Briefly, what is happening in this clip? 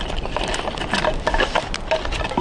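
Small, newly lit campfire of twigs and split kindling crackling, with many irregular sharp snaps and pops as the wood catches.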